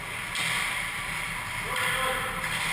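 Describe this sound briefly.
Ice-skate blades hissing and scraping on the ice.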